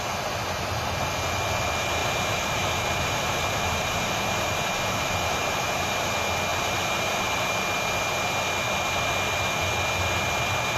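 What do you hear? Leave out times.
Hot air rework station blowing a steady rush of hot air onto a phone motherboard, reflowing the solder for a new charging connector.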